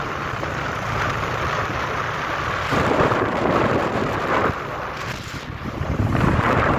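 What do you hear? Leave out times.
Wind rushing over the microphone of a moving vehicle, with steady road and engine noise underneath, swelling and easing in waves.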